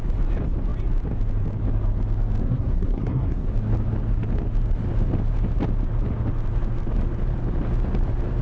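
Wind buffeting the microphone in a moving car, over steady engine and road noise with a low drone.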